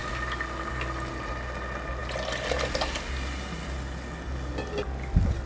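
Cooked mutton and its stock poured from a steel bowl into a pan of fried onion and tomato, with a splash of liquid, then a steel ladle stirring the curry, with a short knock about five seconds in.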